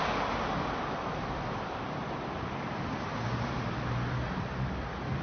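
Street traffic: the tyre noise of a passing car fades over the first couple of seconds, then the low hum of an approaching vehicle's engine comes in from about three and a half seconds in.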